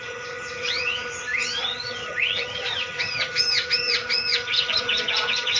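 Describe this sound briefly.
Caged songbird chirping and whistling: many quick rising and falling notes.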